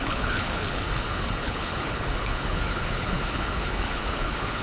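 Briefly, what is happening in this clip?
Steady rush of a shallow, rocky river running over riffles, with low wind rumble on the microphone.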